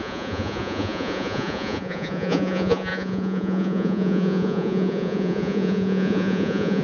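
Motorcycle riding on a rough road with wind and road rush. From about two and a half seconds the steady drone of a large engine comes in and holds, a little louder, as the bike draws alongside a loaded truck.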